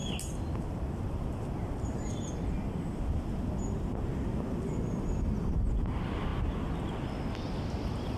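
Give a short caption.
Woodland ambience: small birds chirping in short calls scattered through, over a steady low background noise.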